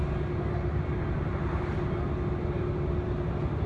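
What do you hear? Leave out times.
Cabin sound of a 1998 New Flyer D40LF transit bus cruising at a steady speed. Its Cummins ISC six-cylinder diesel and Allison B400R automatic transmission give a constant drone over road and tyre noise, with no shifts or changes in pitch.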